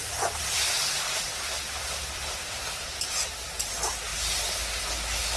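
Spiced onion-and-ginger masala sizzling in hot oil in a steel kadai, a steady hiss with a few faint ticks and pops. The masala is at the frying stage where the oil begins to separate from it.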